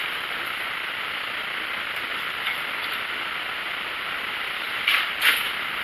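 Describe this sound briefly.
Steady background hiss of room tone.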